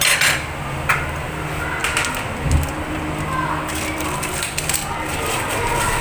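Cumin seeds frying in hot oil in a pan, a soft sizzle with irregular sharp crackles and pops as the seeds roast for a tempering.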